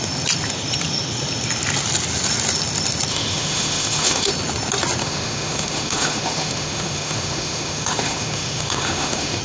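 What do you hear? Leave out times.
A spoon clinking and scraping in a metal mess tin as someone eats, in sharp scattered clicks, over a steady chirring of crickets and other night insects.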